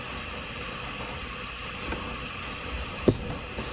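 Steady background hiss and hum of room or recording noise, with a few faint clicks and one sharper click a little past two and a half seconds in.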